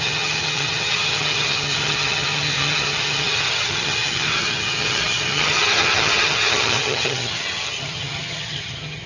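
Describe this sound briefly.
Handheld electric jigsaw cutting through a wooden layout fascia board, running steadily with a high whine.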